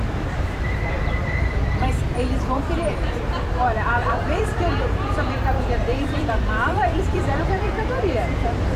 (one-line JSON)
{"title": "Perugia, Italia - traffic and voice in front of the university", "date": "2014-05-21 17:02:00", "description": "people waiting for the bus, traffic\n[XY: smk-h8k -> fr2le]", "latitude": "43.11", "longitude": "12.39", "altitude": "450", "timezone": "Europe/Rome"}